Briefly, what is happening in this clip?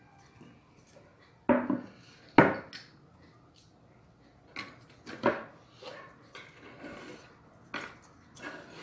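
Irregular knocks and clinks of kitchen work: chopped onion handled on a wooden cutting board and dropped into a glass blender jar, with several sharp knocks standing out.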